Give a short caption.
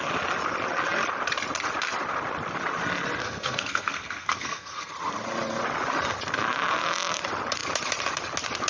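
Rally car engine revving hard on a slalom course, its pitch rising and falling with throttle and gear changes; it grows louder.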